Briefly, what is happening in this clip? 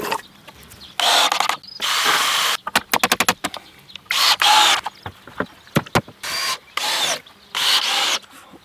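Cordless drill driving screws into pallet wood in a series of short bursts, the motor whirring up and stopping each time.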